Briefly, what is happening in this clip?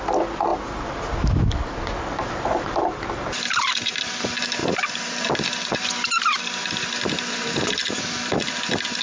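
A silicone pastry brush dabs butter onto a waffle maker's nonstick grid plates: a run of light taps.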